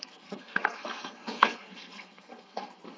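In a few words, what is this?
clatter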